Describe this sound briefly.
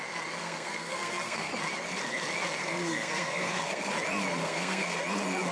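R/C solid-axle monster truck on paddle tires hydroplaning across a pond: its motor whines steadily with a wavering pitch while the tires churn up a constant spray of water.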